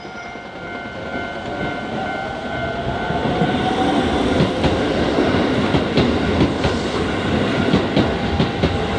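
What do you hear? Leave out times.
Two electric trains pass over a level crossing one after the other, wheels clattering over the rail joints.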